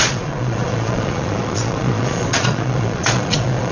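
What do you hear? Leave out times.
Metal kitchenware clinking and clanking: tongs, a steel pan and a ring mould knocking against a steel counter and a plate, in a dozen or so sharp knocks.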